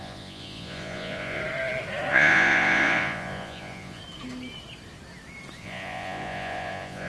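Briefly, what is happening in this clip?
A flock of sheep bleating, many calls one after another and overlapping, several long and quavering.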